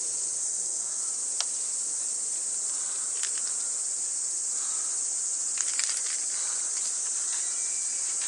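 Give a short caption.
Cicadas singing in a steady high-pitched drone, with a few faint scattered ticks.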